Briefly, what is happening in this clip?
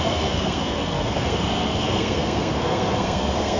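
Class 345 electric multiple unit moving slowly along the platform: a steady rumble with a faint high electrical whine over it.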